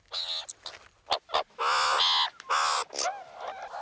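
Meerkat alarm calls: a young meerkat screeching frantically in a string of harsh, repeated calls, loudest about two seconds in. The alarm warns of a cobra and summons the rest of the troop.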